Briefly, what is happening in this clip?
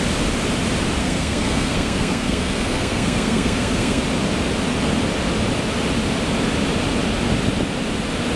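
Big ocean surf breaking continuously at high tide, an even, unbroken wash of noise, with wind buffeting the microphone in the low end.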